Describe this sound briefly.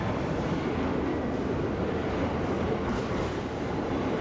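Keikyu 1500-series electric train pulling into the platform and slowing to a stop, with a steady rumble as the cars roll past.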